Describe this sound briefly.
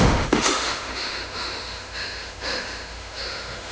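Horror-film soundtrack.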